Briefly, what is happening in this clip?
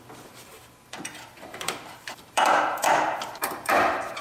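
Sharp metallic clicks and light knocks of tools and parts being handled in a truck's engine bay.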